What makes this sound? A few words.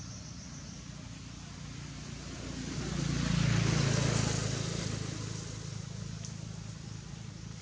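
vehicle engine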